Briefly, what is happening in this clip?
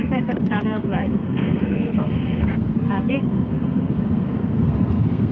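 Steady low rumble of the Soyuz rocket's engines climbing away, heard from far off on the ground.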